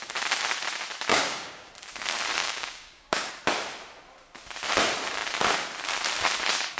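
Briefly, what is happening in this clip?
Consumer fireworks going off in quick succession: repeated sharp bangs and pops, each trailing off in a hiss that dies away.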